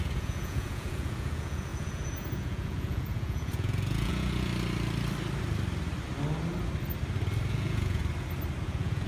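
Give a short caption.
Motorcycle taxi ride heard from the pillion seat: the motorbike's engine running through slow city traffic, a steady low rumble mixed with road and traffic noise.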